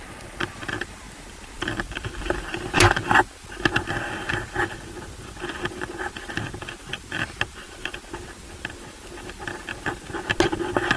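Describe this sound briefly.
Handling noise of a camera in paragliding gear: scattered knocks and scrapes over a steady hiss.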